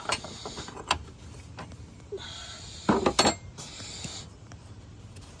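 Open-end wrench clinking on the hex of a radiator cooling fan switch as the switch is worked loose: a few sharp metal clicks with short scraping sounds between, the loudest cluster of clicks about three seconds in.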